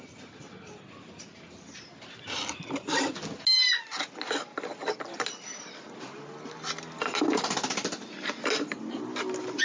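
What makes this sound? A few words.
chicken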